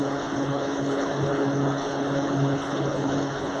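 Steady background hum with a faint hiss; the low part of the hum wavers in strength every half second or so.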